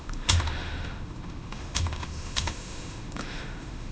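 Typing on a computer keyboard: a few separate, unhurried keystrokes.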